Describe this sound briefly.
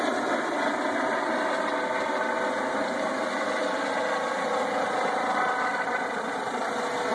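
Helicopter lifting off and flying overhead: a steady, loud rotor and turbine whir whose pitch slowly shifts down and back up as it climbs away and passes above.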